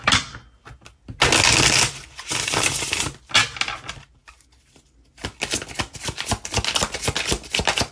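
A deck of tarot cards being shuffled: a couple of brisk sliding bursts in the first few seconds, a single snap, then a run of quick card flicks from about halfway to near the end.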